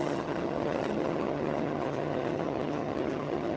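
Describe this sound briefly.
An EF81 electric locomotive hauling eight 205 series 500 commuter cars across a steel girder bridge.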